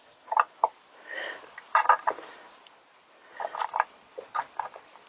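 Gritty potting mix crunching and rustling as a succulent is settled into a small plastic pot and the soil is pressed down by hand, with a few light clicks and taps of the pot.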